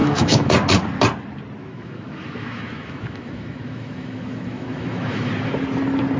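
Cordless drill driving screws into tin roofing sheets. There is a steady motor whir, with a few sharp metallic knocks about half a second in and again at the end.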